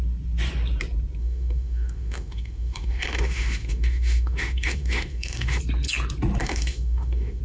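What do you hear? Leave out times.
Disposable plastic water bottle being handled.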